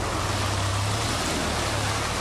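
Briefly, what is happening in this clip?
Safari vehicle fording a shallow river: water rushing and splashing around the wheels over the steady low rumble of its engine.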